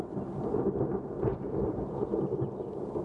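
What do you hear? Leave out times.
Thunder.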